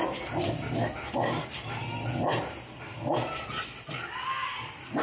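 Dogs play-fighting, with short, sharp barks and yips coming about every second, half a dozen in all.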